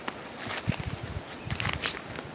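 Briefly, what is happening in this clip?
Footsteps crunching through dry, burnt leaf litter and twigs, in a few irregular bursts of crackling with soft thuds underneath.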